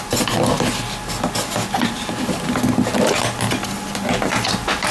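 Irregular small clicks and taps of thin laser-cut plywood pieces on a wooden puzzle box as fingers press, push and slide its slats and panels.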